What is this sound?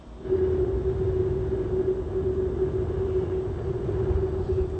Sound effects > Human sounds and actions
Wind noise (mimicked using hydro flask)
Created this sound using a metal hydro flask water bottle and blowing low continuous air above open lid. It sounded somewhat similar to wind noises someone may here through a cave or street alleyway. It also sounds a little like a walk in freezer but that is not the sound I was going for. Recorded with iphone 16 pro max and in quiet room.